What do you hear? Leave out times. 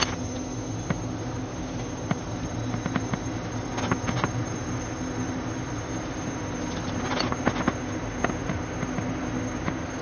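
A cleaver knocking on a wooden cutting board as raw chicken wings are cut, about eight irregular sharp knocks, over a steady low hum and a faint high-pitched whine.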